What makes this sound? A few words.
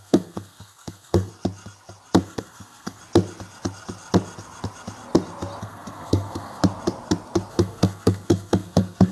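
drum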